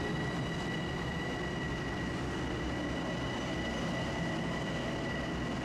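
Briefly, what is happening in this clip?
Metro-North commuter train running close by.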